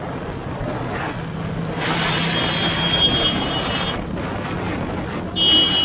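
1999 Suzuki Katana 750's inline-four engine running steadily at road speed, with wind and road noise over the bike-mounted camera. A thin high whine comes in about two seconds in and again near the end.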